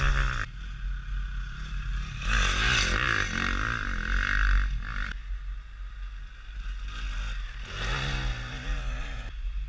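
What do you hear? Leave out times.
Motocross bike engine revving hard as it is ridden over a dirt track.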